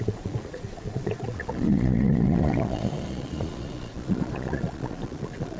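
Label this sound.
scuba bubbles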